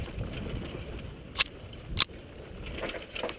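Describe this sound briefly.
Wind rumbling on a helmet-mounted camera and mountain bike tyres running over a dirt trail, with the bike rattling over the bumps.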